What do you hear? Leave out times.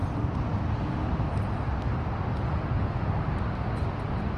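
Steady background rumble of city traffic.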